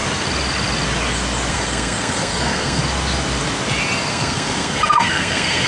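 Domestic turkey giving one brief call of a few quick notes about five seconds in. Otherwise there is only quiet, steady background noise.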